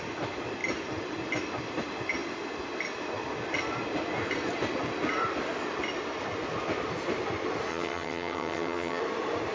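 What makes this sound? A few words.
train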